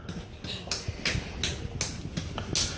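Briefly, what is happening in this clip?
A baby's palms patting a hardwood floor as he crawls.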